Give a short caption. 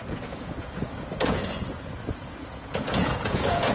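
Diesel Mack LR garbage truck running while its Heil Curotto-Can arm lifts and dumps wheeled plastic trash carts, with repeated sharp bangs and knocks as the carts are shaken out and set down.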